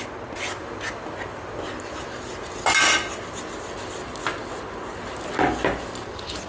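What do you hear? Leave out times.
Wooden spatula tapping and scraping against a non-stick kadai as thick besan-and-ghee batter is stirred into sugar syrup for ghee Mysore pak.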